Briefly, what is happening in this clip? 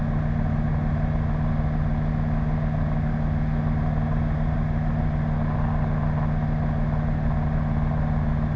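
PS-28 Cruiser light aircraft's Rotax 912 flat-four engine and propeller running steadily: a loud, even drone with two strong low hums that hold the same pitch throughout.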